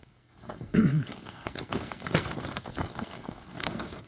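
Thin plastic shopping bags and plastic packaging rustling and crinkling as they are handled, in an irregular crackle. A short, low sound about a second in is the loudest moment.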